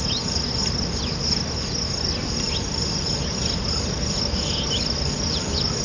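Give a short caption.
Insects chirring steadily, a high, evenly pulsed trill.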